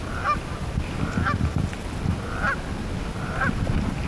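Waterfowl squabbling on a pond: a string of short honking calls, roughly one a second, over a low rumble.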